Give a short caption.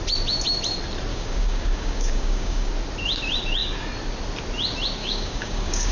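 A bird chirping in three quick runs of three or four short, high, downward-sliding notes.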